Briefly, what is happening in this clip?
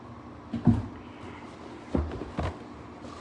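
A cardboard box being handled and opened: about five knocks and thumps with light scraping between them.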